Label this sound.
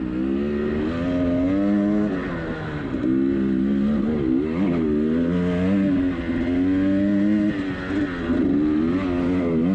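dirt bike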